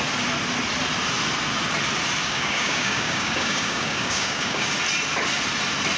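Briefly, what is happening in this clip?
Pakistan Railways passenger coaches rolling past on arrival: a steady, loud rumble of steel wheels on the rails with some clatter over the track.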